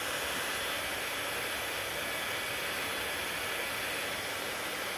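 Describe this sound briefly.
Handheld hair dryer blowing a steady rush of air onto hair.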